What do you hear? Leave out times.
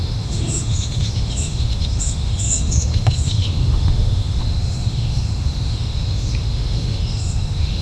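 Evening field ambience: a steady high-pitched insect drone with scattered bird chirps over a low rumble.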